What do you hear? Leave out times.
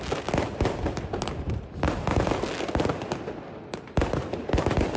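Many fireworks and firecrackers going off at once: a dense, continuous stream of sharp bangs and crackles.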